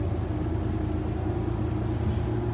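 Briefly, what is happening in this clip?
Inside the cabin of a 2023 New Flyer Xcelsior XD40 transit bus under way: its Cummins L9 inline-six diesel engine drones steadily, with road noise, and the engine note shifts a few times as the bus drives along.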